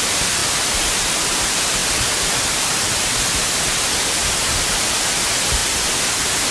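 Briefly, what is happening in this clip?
Steady, even hiss with nothing else standing out: the noise floor of the recording.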